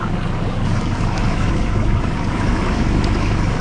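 Yamaha F90 four-stroke outboard running steadily at slow trolling speed, with water washing along the hull.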